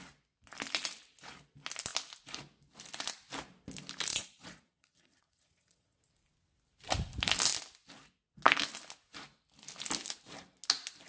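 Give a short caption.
Crunchy slime studded with small beads being squeezed, stretched and folded by hand: bursts of crackling, popping and sticky tearing as the slime is worked.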